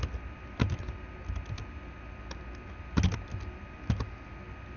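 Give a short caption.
Typing on a computer keyboard.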